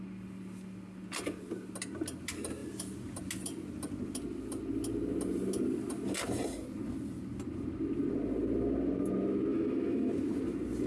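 Car interior while driving: steady engine hum and road rumble that grow louder in the second half as the car gathers speed, with a scatter of sharp clicks and rattles in the first half.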